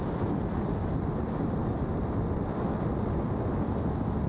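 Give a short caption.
Paramotor engine and propeller running steadily in flight, under heavy wind noise on the microphone. The level stays even, with no change in engine speed.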